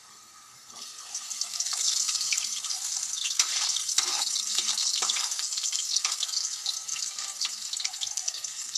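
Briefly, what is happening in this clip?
Chopped onion hitting hot oil and garlic in an aluminium wok.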